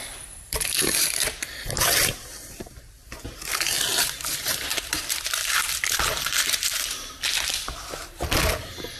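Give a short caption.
Handling noises of an HDPE plastic panel and a small wired switch panel being fitted together.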